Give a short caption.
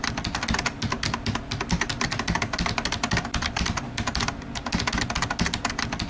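Keyboard typing.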